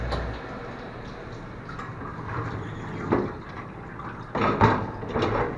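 Commercial hood-type dishwasher's motor hum cutting off under a second in, the end of its wash cycle. Then the stainless-steel hood is raised, with several metallic clunks and knocks, the loudest a little before the end.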